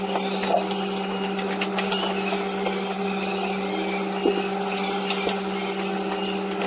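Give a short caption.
A steady low hum runs throughout, under faint rustling of a bedsheet being spread and smoothed over a mattress, with a few small ticks and taps.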